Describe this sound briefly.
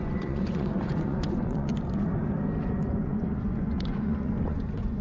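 Wind rumbling on an action camera's microphone over small waves lapping at a kayak, a steady low noise, with scattered light clicks from hands working a hook out of a sea robin.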